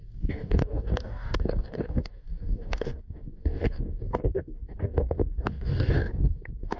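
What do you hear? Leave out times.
Muffled underwater noise from a camera held below a catamaran's hull: a heavy low rumble of moving water against the camera, with irregular knocks and scrapes.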